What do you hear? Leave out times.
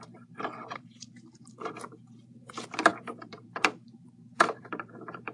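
Handling noise of plastic Littlest Pet Shop toy figures being moved by hand across a dry moss set.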